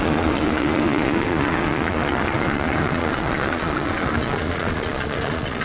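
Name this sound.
truck engine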